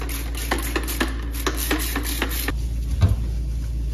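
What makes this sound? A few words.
spray bottle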